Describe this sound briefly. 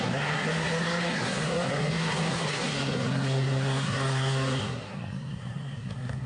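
Off-road 4x4 truck engines revving hard, their pitch climbing and falling repeatedly as the throttle is worked.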